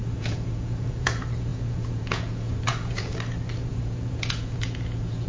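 Equipment being handled: several light clicks and knocks as a Lowel Blender LED light unit is set down and a power supply and its cable are pulled from a padded nylon bag, over a steady low hum.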